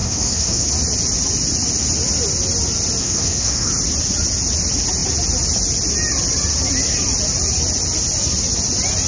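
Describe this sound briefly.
Steady high-pitched insect chorus, with faint scattered chirping calls.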